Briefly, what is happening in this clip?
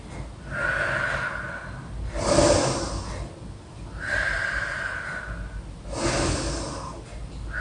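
A woman breathing slowly and faintly while holding a deep forward-fold stretch.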